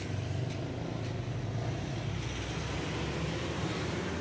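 Road traffic noise: motor vehicle engines running with a steady low rumble.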